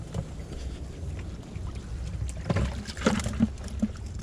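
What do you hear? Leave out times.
Rustling, scraping and knocking handling noise on a body-worn camera as the wearer moves about and steps over shoreline rocks, over a steady low rumble of wind on the microphone.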